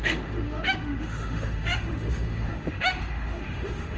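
A dog yipping: four short, high, falling calls, irregularly spaced over about three seconds, with voices and a low steady rumble behind.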